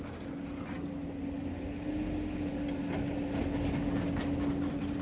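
JCB tracked excavator running at work with a steady engine hum, and irregular clanking and rattling over it.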